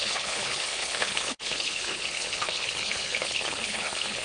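Pieces of barari fish sizzling steadily as they shallow-fry in hot mustard oil in an aluminium kadhai, with small crackles throughout. The sound breaks off for an instant about one and a half seconds in.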